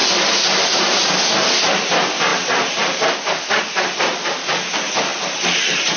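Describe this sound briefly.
Two-cylinder steam locomotive of class 52, number 52 100, starting its train: a steady steam hiss.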